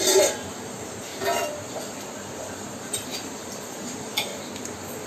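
Kitchen utensils clinking: one clink near the start, a smaller one about a second later, then a couple of faint taps, over a low steady hiss.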